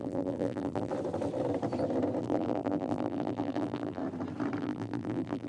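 Iceboat runners rumbling over the ice at speed: a loud, steady rumble with a constant scatter of small clicks and crackles.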